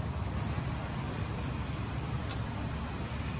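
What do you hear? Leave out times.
Steady background noise: a constant high hiss over a low rumble, unchanging throughout, with no distinct events.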